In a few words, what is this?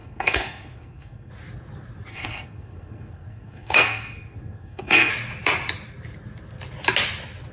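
revolver shotgun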